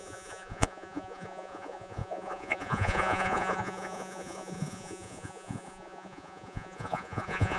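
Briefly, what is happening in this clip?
Scuba divers breathing through regulators underwater.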